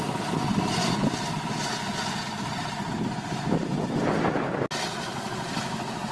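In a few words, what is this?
mini-tractor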